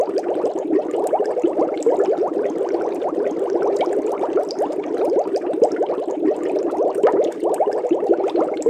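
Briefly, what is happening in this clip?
Aquarium air bubbles rising through water: a steady, dense bubbling that never lets up, mostly low and full in tone.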